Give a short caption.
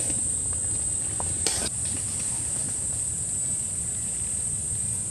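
Insects chirring in one steady high-pitched note, with a low rumble beneath and a few faint clicks.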